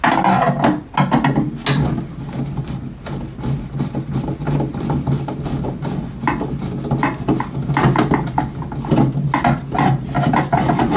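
Hands rubbing and scraping against the plastic case of an Apple Monitor III, an irregular rasping with many small knocks and clicks, over a steady low hum.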